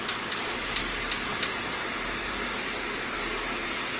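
Steady faint background hiss with five faint light clicks in the first second and a half.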